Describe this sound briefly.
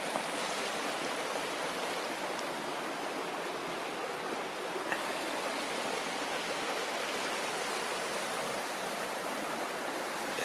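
A small burn running steadily, a continuous rush of flowing water, with a few faint clicks.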